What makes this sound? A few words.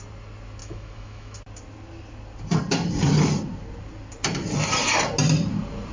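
baking tray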